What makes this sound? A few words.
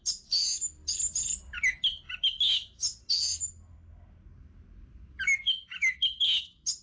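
thrush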